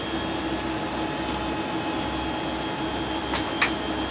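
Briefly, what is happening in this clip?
Steady whir of the International Space Station's cabin ventilation fans and equipment, holding several constant hum tones.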